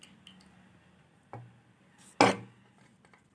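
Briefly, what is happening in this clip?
A few clunks and taps of a bowl and spoon.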